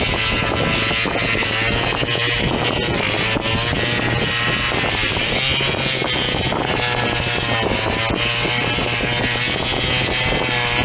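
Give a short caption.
A small gasoline engine runs continuously while cutting the sea ice for a channel, its pitch wavering with the load, over a steady low hum.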